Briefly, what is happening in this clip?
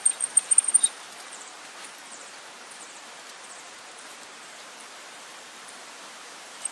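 A rebar tie-wire twister ("yo-yo") spinning loop ties tight around rebar crossings.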